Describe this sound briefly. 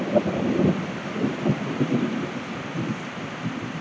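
Steady rain falling on a tin roof, slowly easing.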